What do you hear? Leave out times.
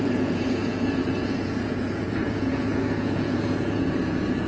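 Heavy diesel truck running steadily under load as it tows a mast-up drilling rig on its wheeled carrier, a continuous low drone with no breaks.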